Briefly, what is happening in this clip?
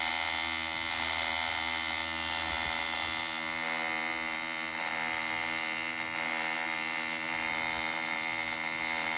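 TIG welding arc from a TIG-200ADP AC/DC inverter welder, set to square-wave AC in 4T mode with no pulse, burning on a metal plate.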